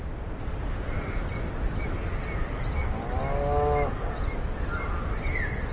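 A cow lowing once, about three seconds in, a pitched call that drops away at its end. Birds chirp in short repeated notes, over a low outdoor rumble.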